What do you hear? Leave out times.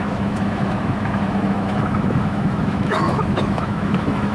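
A motor vehicle running nearby, a steady low hum under an even rushing noise.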